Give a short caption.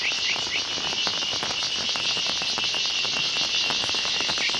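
Loud, steady, high-pitched chorus of forest insects and frogs calling.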